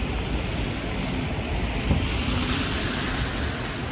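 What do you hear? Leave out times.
Rainy city street ambience: a steady low rumble of traffic and wind on the microphone.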